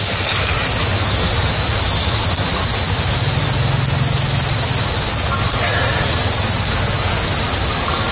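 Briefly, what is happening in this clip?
An insect trilling steadily at a high pitch in the forest, broken now and then by short gaps, with a few small clicks and rustles of hands handling the food.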